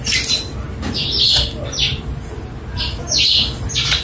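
Newborn Siberian husky puppy squeaking while handled: four or five short, high squeaks, each falling in pitch, about one a second.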